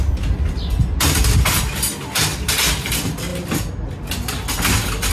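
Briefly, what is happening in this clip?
Pieces of firewood being picked up and moved, knocking and scraping against each other and the floor in a string of irregular sharp knocks.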